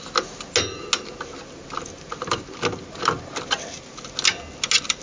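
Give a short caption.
Irregular small clicks and ticks of a number one Phillips screwdriver working the screw terminals on a variable frequency drive's terminal block as its top row of wires is loosened and freed.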